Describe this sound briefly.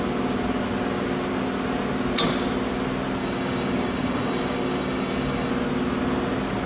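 Variable-speed electric drive of Preston-Eastin tank turning rolls running steadily, its motor and gearing giving a constant hum.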